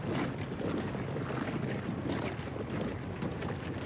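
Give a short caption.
Location sound of a crowd of men walking outdoors: a steady rumble of wind on the microphone with many irregular footfalls and rustles of heavy clothing and bags.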